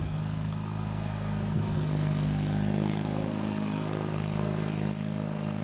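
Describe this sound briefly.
Air Horse aircraft tug's engine running steadily as the tug is driven across the ramp.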